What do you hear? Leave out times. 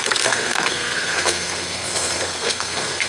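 Scattered light clicks and clacks of handling at the shooting bench.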